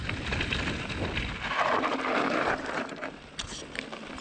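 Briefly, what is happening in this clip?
Wind buffeting the camera microphone, with the mountain bike's tyres and frame clattering over a bumpy dirt trail at speed.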